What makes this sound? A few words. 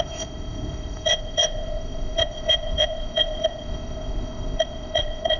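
metal detector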